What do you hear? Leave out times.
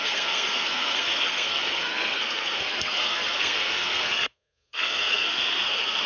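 Heavy rain pouring onto a swimming pool and the garden foliage around it, a steady hiss of water.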